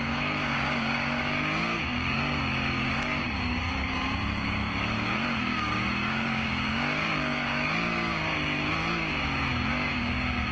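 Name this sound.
race car engine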